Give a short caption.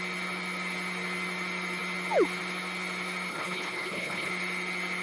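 Electric mixer-grinder motor running at steady speed, grinding ice and coconut flesh in its steel jar.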